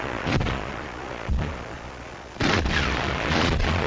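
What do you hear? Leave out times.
Artillery guns firing and shells exploding, one heavy blast after another, each trailing off into the next.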